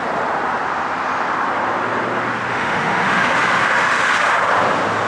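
Road traffic passing at a crossing, with a low steady engine hum from an approaching diesel freight train; the noise swells as a vehicle goes by about four seconds in.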